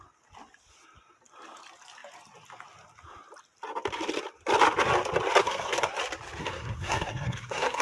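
Water splashing and sloshing as someone wades through shallow water, faint at first and much louder from about three and a half seconds in.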